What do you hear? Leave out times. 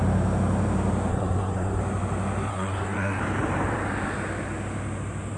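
Steady rushing vehicle noise over a low hum, fading gradually.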